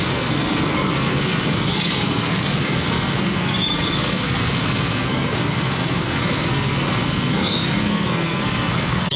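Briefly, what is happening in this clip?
Dense motorcycle traffic at a railway level crossing: many small engines idling and pulling away, with car and truck engines mixed in, in a steady din of traffic.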